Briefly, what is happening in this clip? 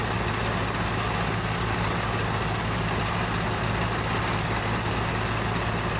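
Sand washing plant running: a vibrating rinse screen with water spraying from its spray bars onto the wet sand, over a constant low machinery hum. The sound is steady throughout.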